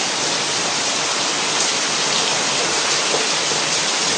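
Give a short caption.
Heavy rain falling steadily on trees and foliage, a constant even hiss.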